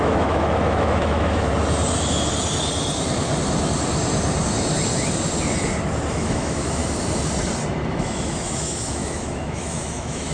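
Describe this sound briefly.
InterCity 125 Class 43 power car's diesel engine running under power as the train pulls out and passes close by, with a steady low drone.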